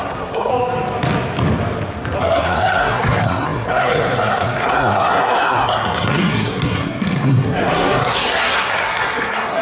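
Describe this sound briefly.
Futsal being played on a wooden sports-hall floor. The ball is kicked and bounces with sharp knocks, shoes squeak, and players call out to each other, all echoing in the hall.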